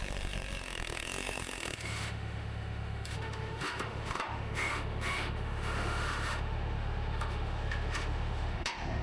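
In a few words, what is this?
tractor engine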